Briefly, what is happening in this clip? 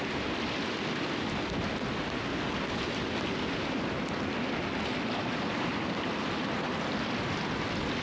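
Steady rush of sea surf mixed with wind, an even noise that swells gently without pause.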